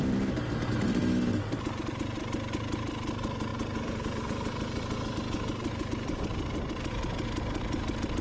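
Two-stroke dirt bike engine running under throttle, then dropping about one and a half seconds in to a lower, choppy off-throttle note as the bike rolls on.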